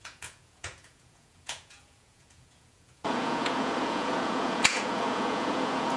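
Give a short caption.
A few sharp clicks from a car gear lever being worked by hand.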